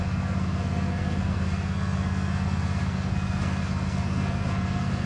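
John Deere riding lawn mower engine running steadily at a low, even speed, shortly after being started.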